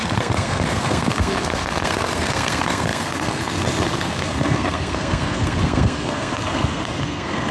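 Heavy rain pouring down, with a dense patter of close drops over muddy floodwater rushing past. There is a louder thump about five and a half seconds in.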